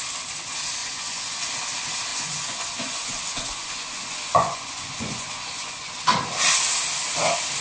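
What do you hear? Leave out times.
Food sizzling in a hot frying pan.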